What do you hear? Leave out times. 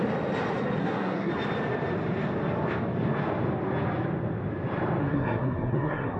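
Jet airliner engines at takeoff power: first a Boeing 747's four engines, a steady roar with a high whine slowly falling in pitch.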